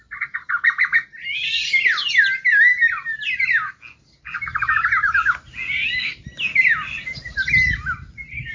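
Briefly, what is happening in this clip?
Birds calling without pause: a dense, overlapping run of harsh squawks and chirps.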